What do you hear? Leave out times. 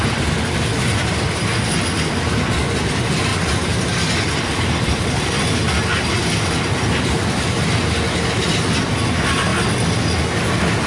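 GB Railfreight freight train of limestone box wagons rolling steadily past at close range behind its Class 66 diesel locomotive. The noise is continuous.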